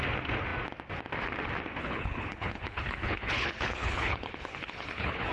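Fireworks display: aerial shells bursting in a rapid, dense barrage of bangs with heavy low booms, and a brighter crackling hiss about three seconds in.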